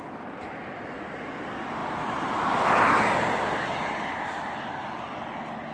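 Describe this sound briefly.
Road traffic passing close by on a two-lane road.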